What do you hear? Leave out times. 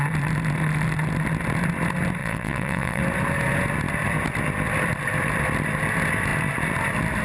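Off-road buggy's engine running hard at speed on a gravel stage, heard from on board. Its note rises and falls with throttle and gear changes.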